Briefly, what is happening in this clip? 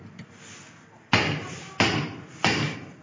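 Hammer and chisel blows chipping masonry around a rusted iron window frame to free it from the wall.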